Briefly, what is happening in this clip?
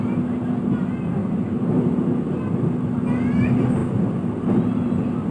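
Steady running noise inside a moving passenger train coach, with a steady low hum under it and no sharp knocks.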